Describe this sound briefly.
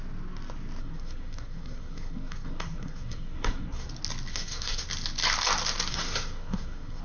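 Hockey card pack wrappers being torn open and crinkled, with cards handled and shuffled between the rustles.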